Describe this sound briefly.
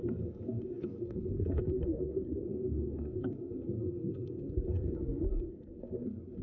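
Muffled underwater noise picked up through a camera's waterproof housing.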